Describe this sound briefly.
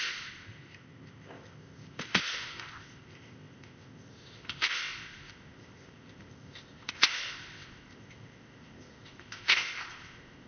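Pages of a print magazine being turned one after another.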